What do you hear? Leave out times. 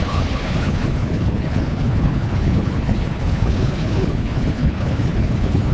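Steady roar of Niagara's Horseshoe Falls and the churning water below it, with wind buffeting the camcorder microphone.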